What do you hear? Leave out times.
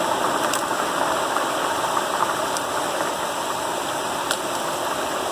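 Creek water rushing steadily through an opening in a beaver dam, falling in a small waterfall into the stream below, with a few faint clicks.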